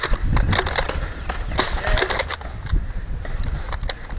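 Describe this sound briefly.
Nerf foam-dart blasters being primed and fired.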